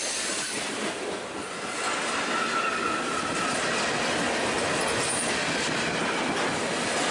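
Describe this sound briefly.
Freight cars of a CN train rolling past at close range, steel wheels clattering over the rails and squealing.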